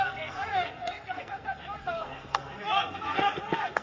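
Voices calling out across a field hockey pitch, with sharp clacks of hockey sticks striking the ball: a strong one about two and a half seconds in and a few more near the end.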